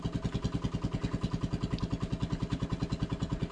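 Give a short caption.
A small engine idling steadily with a rapid, even putter.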